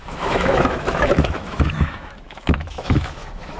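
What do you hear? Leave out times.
People scrambling and crawling through a tight, rocky passage: irregular scraping and scuffing of bodies and clothing against rock and dirt.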